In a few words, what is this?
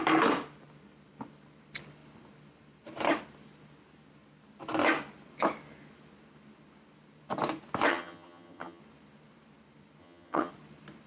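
kitchenware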